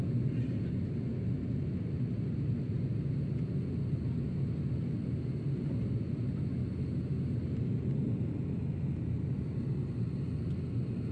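Airliner cabin noise in flight: a steady, loud low rumble of engines and airflow.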